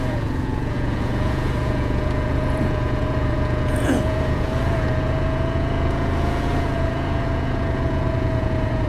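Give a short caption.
Yamaha Kodiak ATV engine running under way on a trail, its note rising and falling with the throttle.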